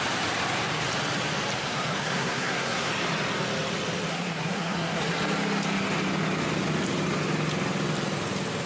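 Steady roar of road traffic, with motorbike engines swelling and fading as they pass, louder around five to seven seconds in.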